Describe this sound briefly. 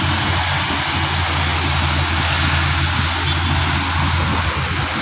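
Highway traffic with heavy diesel trucks passing: a steady rush of engine and tyre noise.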